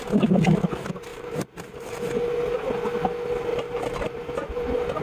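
Large pot of water at a rolling boil as dry thin wheat noodles soften and sink into it: bubbling water, with small crackling clicks from the stiff strands in the first second, over a steady hum.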